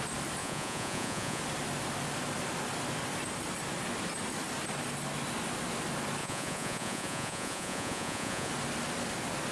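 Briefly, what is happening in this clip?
Steady machine noise from a motor-driven roller glue-coating machine running as foam shoe-tongue pads are fed across its glue roller, amid the general din of factory machinery, with a faint low hum.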